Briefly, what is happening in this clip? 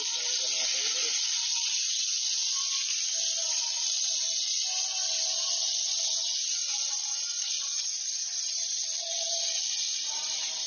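Small fish frying in hot oil: a steady, loud sizzle.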